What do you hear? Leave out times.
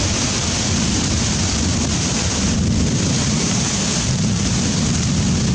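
Wind buffeting the microphone: a loud, steady rushing noise.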